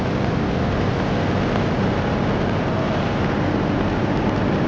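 Steady rush of wind over the microphone, mixed with road and traffic noise, while riding on an open two-wheeler through town.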